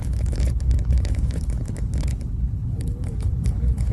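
Pickup truck driving on a rough road, heard from inside the cab: a steady low engine and road rumble with frequent short knocks and rattles.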